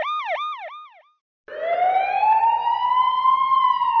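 Ambulance siren in a fast yelp, about four falling sweeps a second, fading out about a second in. After a short silence a police car siren starts a slow wail, rising for about two seconds and beginning to fall near the end.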